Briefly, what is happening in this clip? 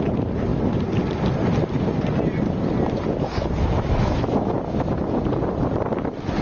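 Wind buffeting the microphone: a dense, steady low rumble with no distinct events.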